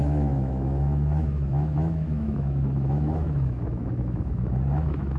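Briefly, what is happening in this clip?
A Yamaha maxi-scooter's engine running steadily while riding, under a voice singing in long, wavering lines.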